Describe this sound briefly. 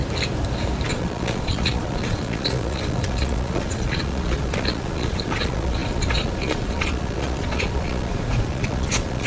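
A person chewing a fried appetizer with the mouth, with many short, sharp wet clicks and crunches scattered irregularly throughout.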